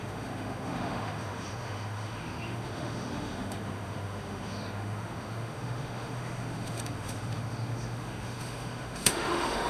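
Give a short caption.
Outdoor background of small birds chirping, with a steady low hum.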